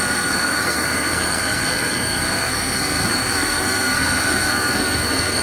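CNC vertical machining centre running with its spindle turning, a steady high whine over an even machine hum, not yet cutting, with the coolant switched off and the axes moving at a slow 5% rapid.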